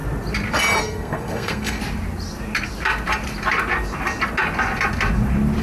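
Steel hand tools clinking and tapping against the rear suspension's metal parts in a string of sharp irregular clinks, with one ringing metallic strike about half a second in, as a binding suspension bushing is worked at.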